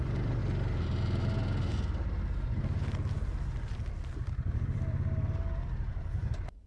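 Open utility vehicle's engine running while driving, a steady low rumble with rattle, cutting off abruptly about six and a half seconds in.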